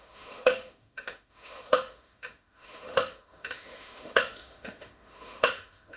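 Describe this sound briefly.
A scoring stylus drawn across designer series paper along the grooves of a scoreboard.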